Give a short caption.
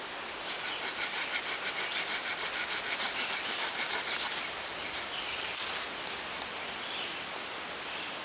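Folding pruning saw cutting through a wooden branch.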